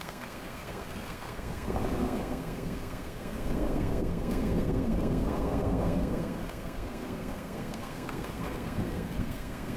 Brady Ave, Bozeman, Montana - Thunderstorm gearing up in Bozeman.
From a bedroom windowsill, a thunderstorm rolls across Bozeman.